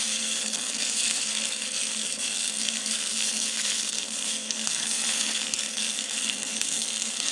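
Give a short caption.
Shielded metal arc (stick) welding arc from an E308L-16 stainless steel rod at 60 amps, a steady crackling hiss as a short bead is run on mild steel.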